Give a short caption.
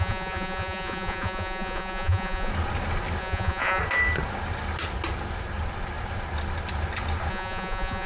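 Tomato and pepper sauce simmering in a frying pan with a steady sizzle, broken by sharp clicks and clinks as eggs are cracked against a small ceramic dish.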